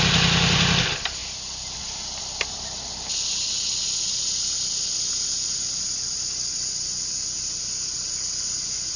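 Motorcycle engine idling, then switched off about a second in. A single click follows, and from about three seconds in a steady high-pitched hiss.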